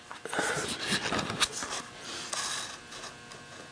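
Irregular rubbing and scraping with scattered light clicks: handling noise from the camera being moved in close under the milling machine's table.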